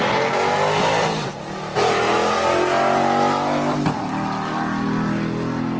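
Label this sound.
race car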